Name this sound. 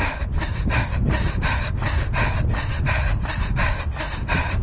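breathing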